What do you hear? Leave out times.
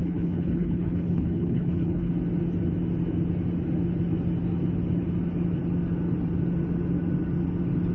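Steady cabin noise of a jet airliner in flight: engine and airflow rumble with a constant low hum.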